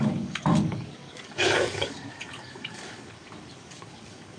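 Close-up eating noises of a man eating rice and chicken curry by hand: three short, loud mouth sounds in the first two seconds, then only faint background.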